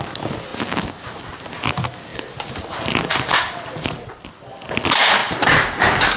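Scattered clicks and knocks of movement and handling, with a cluster of louder, noisier bursts about five seconds in.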